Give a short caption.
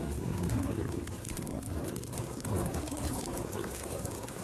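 Wood fire of burning logs.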